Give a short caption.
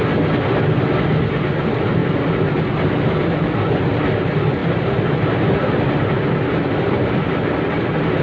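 Steady running noise heard from inside an 1898 Sydney C-class single-truck tram under way: its steel wheels rolling on the rails, with the car and its two GE 67 traction motors running.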